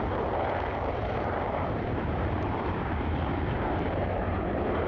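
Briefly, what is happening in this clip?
Panavia Tornado's twin Rolls-Royce RB199 turbofans at full afterburner, a loud, steady jet noise as it takes off and climbs away.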